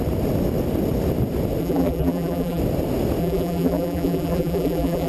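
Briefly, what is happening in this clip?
Car driving on a rough mountain road: a steady low rumble of engine and road noise.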